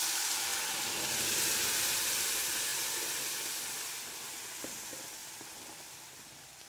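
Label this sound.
frying batter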